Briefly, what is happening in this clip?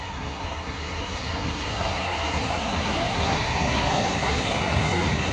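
Karlsruhe Stadtbahn light-rail tram running into an underground station out of the tunnel. Its rumble echoes around the station and grows louder as it arrives and runs along the platform.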